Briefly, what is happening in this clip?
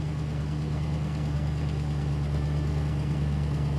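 Audi 4.2 V8 engine in a Porsche 986 Boxster starting up.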